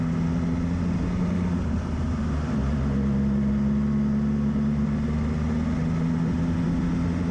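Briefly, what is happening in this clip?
Motorcycle engine running under way on a climbing road, heard from on board.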